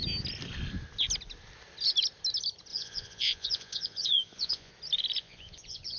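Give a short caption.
European goldfinches twittering: a continuous run of quick, high chirps and short calls.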